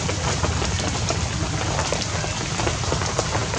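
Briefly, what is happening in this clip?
Steady outdoor background noise, a hiss with scattered small clicks and ticks.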